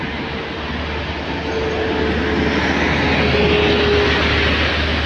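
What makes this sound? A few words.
highway traffic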